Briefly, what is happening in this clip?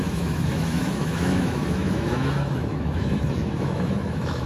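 Several demolition derby cars' engines revving hard at once, their pitch rising and falling in overlapping sweeps, with the odd crunch of cars colliding.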